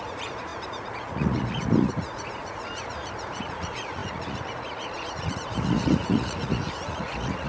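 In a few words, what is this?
waterbird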